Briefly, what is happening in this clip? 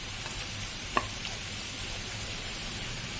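Marinated chicken pieces sizzling steadily in hot oil and onion-tomato masala in a kadai while being stirred with a wooden spatula.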